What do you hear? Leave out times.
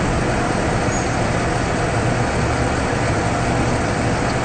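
Steady low hum of room tone, unchanging throughout, with no handling or other distinct sounds.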